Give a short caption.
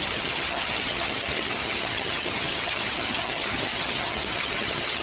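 Heavy rain falling steadily: a dense, even hiss with a fine patter of individual drops.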